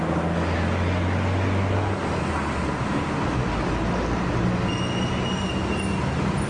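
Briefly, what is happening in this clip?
BTS Skytrain electric train at an elevated station.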